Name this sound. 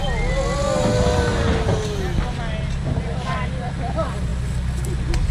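pickup truck engine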